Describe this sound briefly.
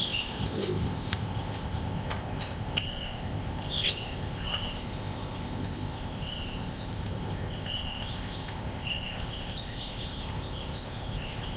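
Outdoor ambience: a steady low background noise with short high chirps of birds scattered throughout, and a few faint light clicks such as dry leaves crackling underfoot.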